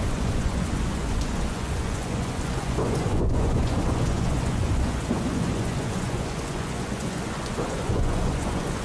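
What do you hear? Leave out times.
A thunderstorm.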